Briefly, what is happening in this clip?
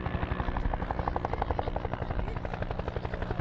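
Bell UH-1 (Huey) military utility helicopter flying in low overhead, its two-bladed rotor beating in a rapid, steady chop that stays loud.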